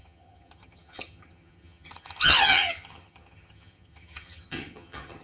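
A hand-reared Alexandrine parakeet chick gives one loud, harsh squawk that falls in pitch, about two seconds in: the begging call of a chick being spoon-fed formula. A few faint clicks come before it.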